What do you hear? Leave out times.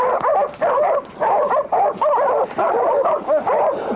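A pack of hog-hunting dogs barking and baying without pause, their calls overlapping: they have a boar hog stopped at bay in the brush.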